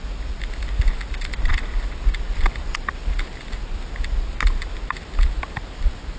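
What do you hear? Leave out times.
Irregular sharp clicks and taps close to the camera, about a dozen.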